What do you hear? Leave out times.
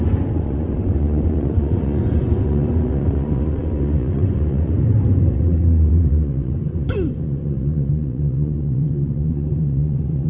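Car engine and road noise heard from inside the cabin while driving, a steady rumble with the engine note rising and falling as the speed changes.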